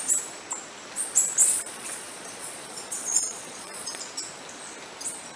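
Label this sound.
bird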